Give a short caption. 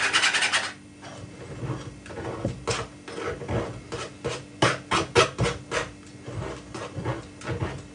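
Metal spoon scraping mashed banana pulp through a stainless-steel mesh strainer.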